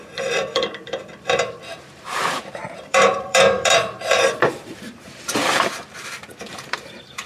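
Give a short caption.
Steel breaker bar and socket clinking, knocking and scraping against the fill plug and the aluminium front differential case as the bar is fitted and worked to break the fill plug loose. The clinks and scrapes come at irregular times.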